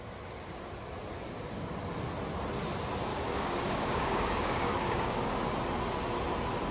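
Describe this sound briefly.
Class 171 Turbostar diesel multiple unit running in alongside the platform.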